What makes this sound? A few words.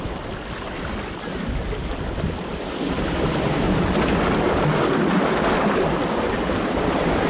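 ocean waves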